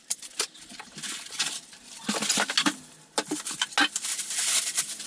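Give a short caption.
Unboxing noise: a plastic wrapping bag crinkling and cardboard rustling, with many sharp clicks and knocks as a plastic bread maker and its parts are handled.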